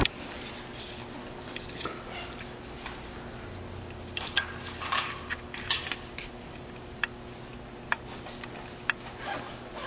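Scattered clicks, clinks and rustles of items being handled while someone rummages through a bag, over a steady low hum.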